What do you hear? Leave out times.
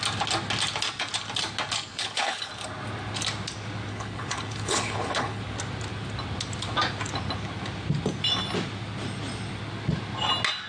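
Hydraulic bottle-jack shop press being pumped by hand to press the bearing out of a Sanden A/C compressor clutch pulley, making a long run of quick metallic clicks and clanks.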